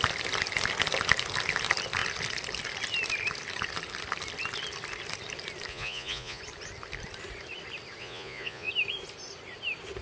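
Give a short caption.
Dense crackling and rustling of dry reeds and scrub brushing against legs and clothing as several people walk single file along a narrow path through them.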